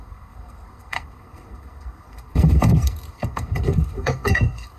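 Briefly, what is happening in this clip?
A single faint click.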